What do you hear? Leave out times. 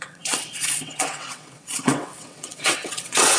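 Small cardboard box being handled and opened by hand: irregular rustling and crackling of cardboard and paper.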